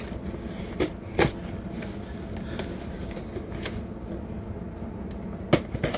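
Cardboard shipping box being handled and its packing tape slit open with a pointed tool: rustling and scratching with scattered light clicks, and two sharper knocks about one and a half seconds in and about five and a half seconds in.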